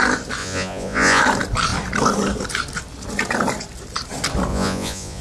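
Staffordshire bull terrier puppies growling as they play-fight, in short irregular bursts, the loudest about a second in.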